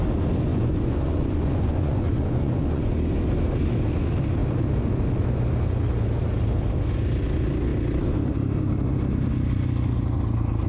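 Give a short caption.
Dirt bike engine running under way on a trail ride.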